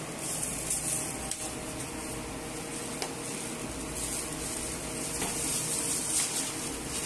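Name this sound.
serving utensils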